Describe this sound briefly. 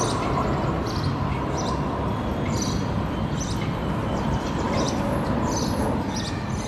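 Outdoor ambience with scattered short bird chirps over a steady low background.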